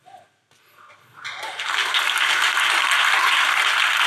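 Congregation applauding. The clapping starts about one and a half seconds in, swells quickly and then holds steady.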